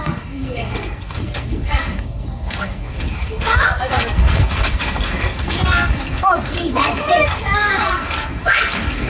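Children's voices calling out and exclaiming as a child plays on a trampoline, with a few dull thuds from the jumping mat.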